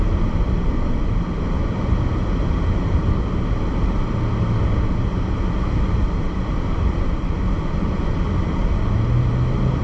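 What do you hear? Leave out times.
Steady road and engine noise inside a moving car's cabin: a low rumble of tyres and engine.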